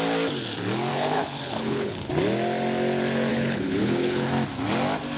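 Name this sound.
buggy engine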